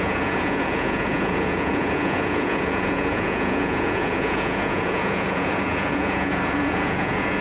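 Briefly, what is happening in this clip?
Animal-fat rendering plant machinery running: a loud, steady mechanical din with a constant hum and whine from the motors.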